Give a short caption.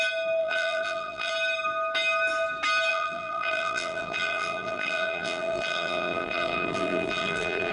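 A single church bell rung by rope, struck again and again in a quick, even rhythm, its ringing tone sustained between strokes.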